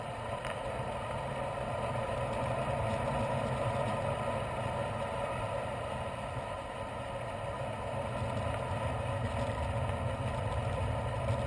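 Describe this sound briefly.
Steady wind noise and rumble on an action camera's microphone as a bicycle is ridden along a paved road.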